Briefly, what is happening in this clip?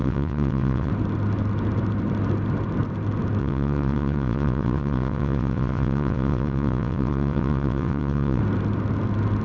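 Car cruising at motorway speed, heard from inside the cabin: a steady drone of engine and tyre-on-road noise with a constant low hum.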